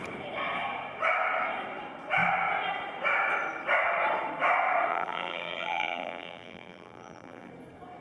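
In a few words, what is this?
dog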